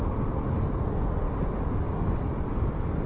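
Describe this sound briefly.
BMW G310 GS single-cylinder motorcycle on the move.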